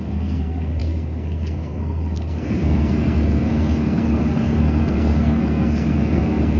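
Steady low hum of a moored ship's machinery, growing louder about two and a half seconds in.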